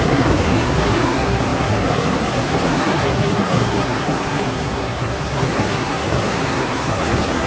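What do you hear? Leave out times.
Sea water washing and sloshing inside a sea cave.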